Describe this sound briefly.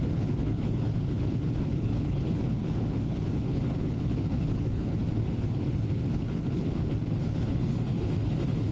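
Steady cabin noise inside a Boeing 777-300ER in flight: the GE90 engines running and air rushing past the fuselage, a loud, even, low-pitched drone.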